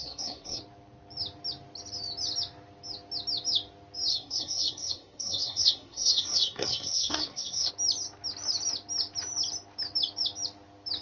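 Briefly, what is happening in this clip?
Young domestic chicks, dyed bright colours, peeping.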